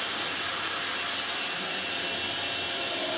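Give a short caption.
A 2007 Hyundai-Kia SKT-21LMS CNC lathe machining the face of a large disc-shaped workpiece turning in its chuck, with a steady whirring, hissing machining noise.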